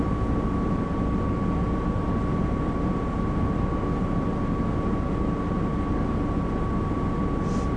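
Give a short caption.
Cabin noise at the back of a 1996 Nova Bus RTS, its rear-mounted Cummins C8.3 diesel engine running steadily, with a constant high whine over the engine sound.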